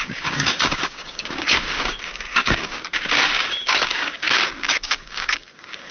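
Close-up rustling and sharp clicks of gear being handled at a backpack, along with the swish of ski strides on snow as a skier skins uphill.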